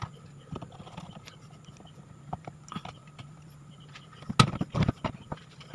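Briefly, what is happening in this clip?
Handling noise from wiring work on an amplifier: scattered small clicks, taps and scrapes of wires and a soldering iron.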